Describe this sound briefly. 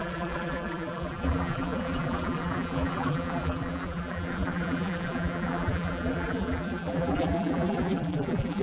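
Steady engine and machinery rumble with faint held tones, changing character a couple of times as the footage cuts between shots.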